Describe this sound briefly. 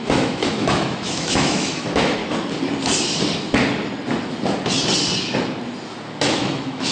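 Gloved punches and bare-foot kicks landing on a freestanding XXL heavy bag: a long series of thuds and slaps, coming in quick flurries with short gaps between combinations.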